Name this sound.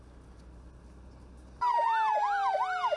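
siren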